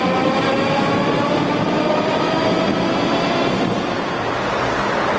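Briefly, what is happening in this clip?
Moscow Metro train pulling out of a station: its traction motors whine, the pitch rising smoothly as it gathers speed.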